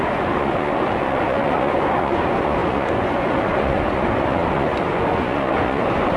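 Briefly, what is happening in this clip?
Class 66 two-stroke V12 diesel locomotive approaching at the head of a container train.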